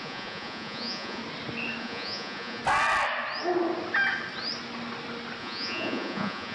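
Red muntjac (barking deer) giving one short, loud bark about two and a half seconds in. Behind it, short high rising chirps repeat about once a second over a faint steady hum.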